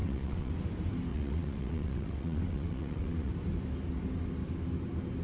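Hiroshima Electric Railway 900-series tram (ex-Osaka city tram) running, heard from inside the car: the steady growl of its nose-suspended (tsurikake) traction motors and gearing over the rumble of wheels on rail. A faint high squeal sounds briefly near the middle.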